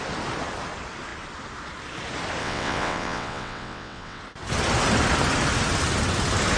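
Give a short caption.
Sea and wind noise swelling and easing.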